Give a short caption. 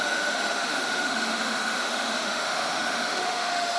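Cordless drill spinning a new bi-metal hole saw through 25 mm chipboard. The motor starts free-running.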